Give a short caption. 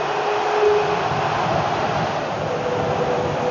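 Stadium crowd cheering a goal as a dense, steady mass of voices.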